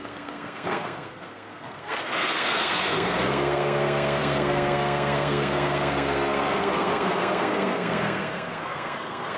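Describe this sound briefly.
QTY automatic hydraulic concrete block machine working through its cycle: a few knocks.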